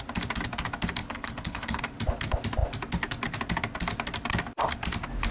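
Rapid, irregular clicking and tapping like keyboard typing, with a low thud near the end.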